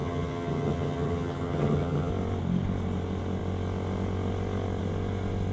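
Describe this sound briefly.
Motorcycle engine running steadily while riding.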